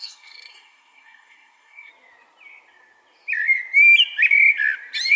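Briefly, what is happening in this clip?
Male common blackbird singing: three loud phrases of fluting whistles, each ending in a high, scratchy twitter, with quieter warbling in the pauses between them.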